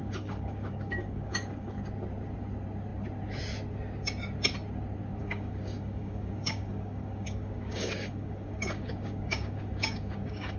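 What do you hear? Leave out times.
Metal spoon clinking and scraping against small ceramic bowls as someone eats, in many short, irregular clicks, with a steady low hum underneath.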